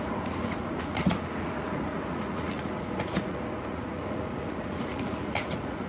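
Tarot cards handled in the hand, with a few scattered soft clicks and taps as cards are moved from the back of the stack to the front. A faint steady hum runs underneath.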